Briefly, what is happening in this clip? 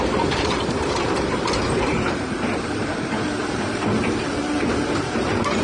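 A Doosan DX225 crawler excavator working hard, its diesel engine running under load and its hydraulics pushing the bucket into the ground to tilt the machine and lift one side.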